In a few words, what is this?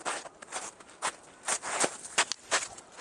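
footsteps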